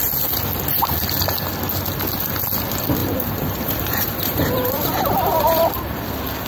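A chicken gives one drawn-out, wavering cluck about four and a half seconds in, with a few faint clicks around it.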